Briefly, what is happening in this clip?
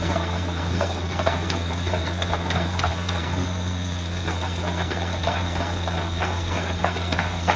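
Excavator's diesel engine running with a steady low drone while its tined skeleton bucket is shaken to sift out soil, the bucket and its linkage rattling rapidly.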